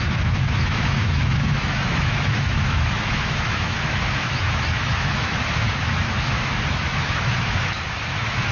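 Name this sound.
rain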